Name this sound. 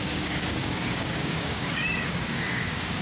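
plastic sheet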